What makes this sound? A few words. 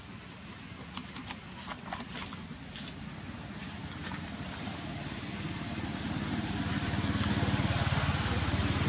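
engine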